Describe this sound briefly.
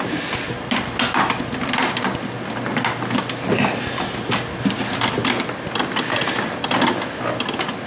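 Screwdriver driving a screw back into the plastic case of an Epson XP-205 printer: irregular light clicks and scrapes.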